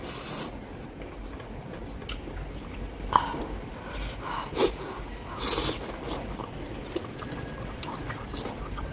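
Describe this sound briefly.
Close-up sound of a person chewing spicy noodles, with short wet mouth smacks and clicks.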